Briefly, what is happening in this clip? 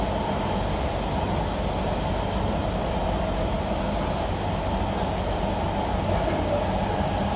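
Kawasaki C151B metro train running between stations, heard from inside the car: a steady rumble of wheels and running gear on the track.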